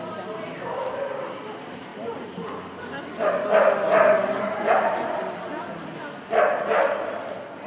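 A dog barking repeatedly: a run of sharp barks around the middle, then two more near the end, over people's voices.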